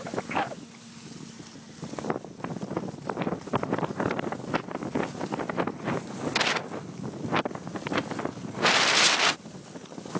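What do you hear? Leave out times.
Skis scraping and hissing over packed snow while skiing downhill, with wind buffeting the microphone.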